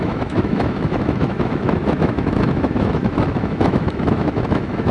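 Wind buffeting the rider's microphone on a moving motorcycle, with engine and road noise underneath.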